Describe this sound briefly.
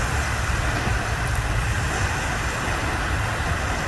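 Steady low rumble with an even hiss: wind buffeting the microphone over rippling water.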